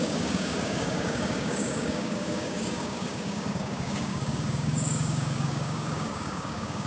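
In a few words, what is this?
background noise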